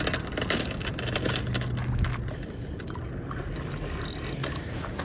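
Fishing reel being cranked while playing a hooked fish: rapid clicking and rattling from the reel's gearing, with a low hum for about a second, about one and a half seconds in.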